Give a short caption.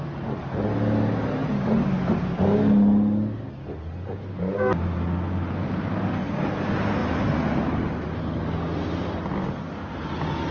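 Heavy diesel dump-truck engines pulling away one after another, revving up in pitch as they accelerate.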